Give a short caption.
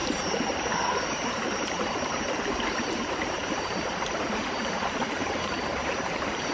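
Shallow rocky forest stream running steadily over stones.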